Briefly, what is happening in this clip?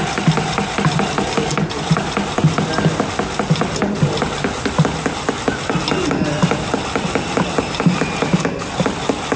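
Friction feeder running, its belts pulling special-shaped paper cards off the stack one after another: a rapid, even run of clicks over the machine's steady running sound.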